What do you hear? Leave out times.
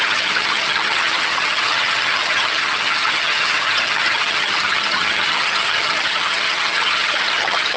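River water running steadily, a continuous rushing hiss, with a few short clicks standing out.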